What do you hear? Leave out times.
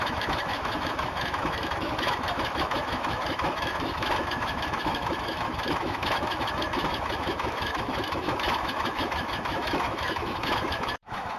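Several hit-and-miss stationary gas engines running at once, their firing strokes overlapping in a dense, steady run of pops and clicks.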